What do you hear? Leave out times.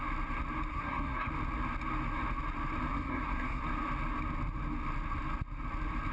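Steady, loud rush of wind on the microphone of an action camera on a road bike descending at speed, mixed with the hum of the tyres on asphalt.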